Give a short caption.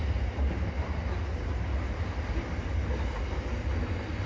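Double-stacked container freight train rolling past, its wagons' wheels giving a steady, unbroken rumble on the rails.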